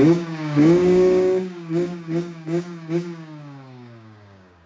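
Yamaha YZ125 two-stroke single-cylinder engine revving in quick throttle blips, held high for about a second, then four short blips. The revs then fall steadily and fade out near the end as the engine winds down. The engine is running well.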